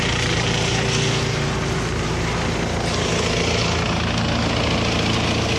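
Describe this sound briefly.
A wood chipper's engine running steadily at a constant pitch.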